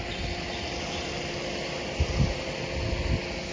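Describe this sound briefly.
Small waves breaking and washing up a sandy beach, swelling and fading.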